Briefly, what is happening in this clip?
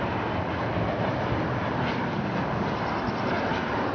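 Boeing 737 turbofan engines on landing approach.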